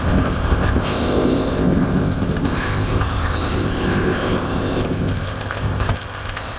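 Wind buffeting the microphone of a rider on a Talaria Sting R MX4 electric dirt bike moving along a dirt trail, a loud, dense low rumble that eases a little near the end.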